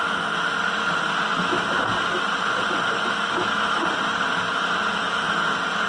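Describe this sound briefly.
FlashForge Finder 3D printer running mid-print: a steady whirring hiss and hum.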